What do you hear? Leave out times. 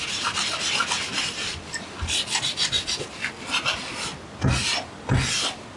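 A cloth rubbing and scrubbing on the copper contact plates of a laptop heatsink, wiping off old thermal paste with isopropyl alcohol.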